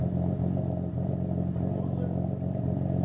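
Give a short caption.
BMW E36 M3's S52 straight-six idling after a cold start, heard through a B&B Performance cat-back exhaust at the twin tailpipes.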